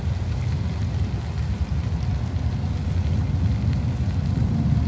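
Diced potatoes and vegetables sizzling steadily in oil in a stockpot, over a steady low rumble.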